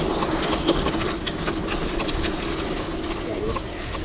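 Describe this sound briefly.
Mountain bike rolling over a bumpy dirt trail: a steady rumble of tyres with a constant clatter of small clicks and rattles from the bike.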